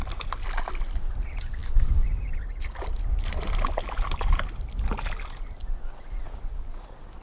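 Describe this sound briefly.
A hooked trout splashing at the surface in shallow water as it is played in on a tenkara rod.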